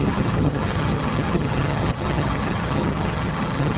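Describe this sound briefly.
Generator engine running steadily with a low, even hum.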